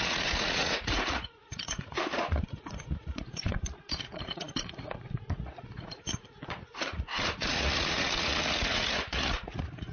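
Impact wrench rattling out bolts from a dozer final drive housing: one burst of about a second and a half near the start and another about seven seconds in, with scattered clanks and knocks of metal parts and tools between them.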